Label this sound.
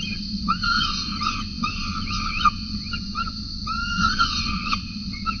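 peregrine falcon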